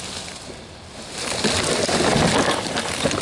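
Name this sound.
brush rustling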